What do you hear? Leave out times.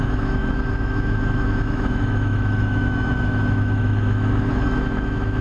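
MD500C helicopter's turbine engine and rotor heard from inside the cockpit: a steady high turbine whine over a low rotor drone.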